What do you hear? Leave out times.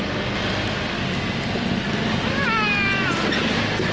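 Side-by-side UTV engine running as the vehicle crawls over a rough trail.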